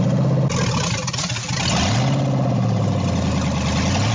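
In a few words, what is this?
buggy engine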